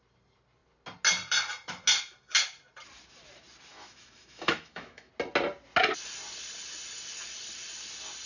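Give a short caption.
Dishes and kitchenware clinking and knocking while being washed and set in a dish rack, in three short bursts of clatter.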